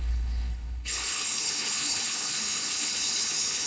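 A low rumble for the first second, then a Bauer portable band saw starts suddenly about a second in and runs steadily with a high hiss and whine, its blade set on a steel rod held in a vise.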